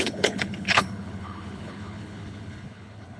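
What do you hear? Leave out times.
Semi-truck's diesel engine idling steadily.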